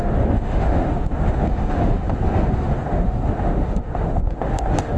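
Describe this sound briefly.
Horse galloping on grass, its hoofbeats under heavy wind rumble on a helmet-mounted camera's microphone.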